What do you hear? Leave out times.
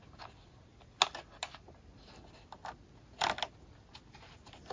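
Hard plastic parts of a ring light's tablet holder clicking and rattling as they are handled and fitted onto the tripod mount, in scattered irregular clicks with a sharper knock late on.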